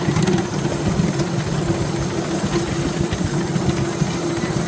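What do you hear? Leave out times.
Miniature 5-inch-gauge steam train rolling past close by.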